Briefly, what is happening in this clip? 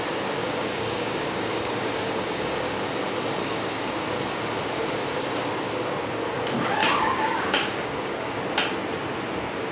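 The Corsair 700D case's stock fans run with a steady whirring hum.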